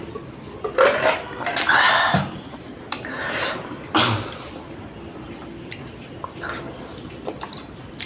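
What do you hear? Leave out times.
Close-miked eating: noodles chewed and slurped, with many small wet clicks from the mouth.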